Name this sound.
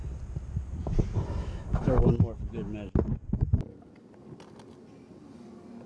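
cordless drill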